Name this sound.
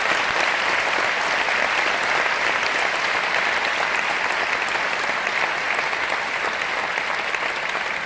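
applause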